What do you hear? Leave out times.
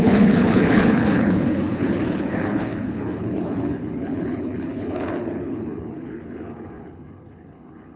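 F-35A fighter's F135 jet engine at full take-off power, loud and crackling as the jet rolls and lifts off.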